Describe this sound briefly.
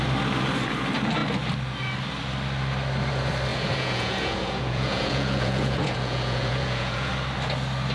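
John Deere 2038R compact tractor's three-cylinder diesel engine running steadily under load as the loader bucket, fitted with a tooth bar, digs and pushes through a dirt pile, with scattered knocks and rattles.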